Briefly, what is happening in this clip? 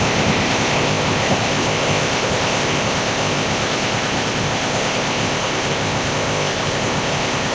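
Muddy flash-flood torrent rushing past, a steady noise of fast churning water.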